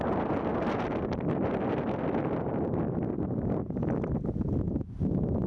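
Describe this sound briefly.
Wind buffeting the microphone.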